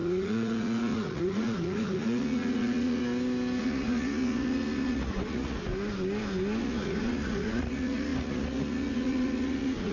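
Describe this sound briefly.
Older Polaris RMK snowmobile's two-stroke engine revving up and down while climbing through snow.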